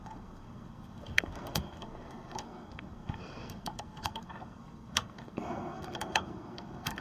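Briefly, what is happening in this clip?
Small metal clicks and taps of a flat wrench on the bushing nuts of chrome Schaller guitar tuners as they are tightened into the headstock, coming irregularly, with faint rubbing and handling noise between the clicks.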